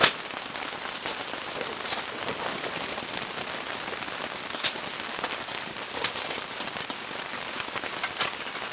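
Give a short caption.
Steady rain falling on the tent fabric, heard from inside the tent, with scattered heavier drops ticking.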